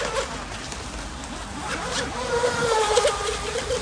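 Electric motor of a TFL Rocket 25-inch RC speedboat on a 3S LiPo, whining steadily at speed, with spray hissing off the hull. It grows louder around three seconds in.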